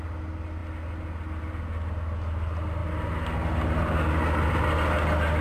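Road traffic: a vehicle approaching on the road, its low engine rumble and tyre noise growing steadily louder.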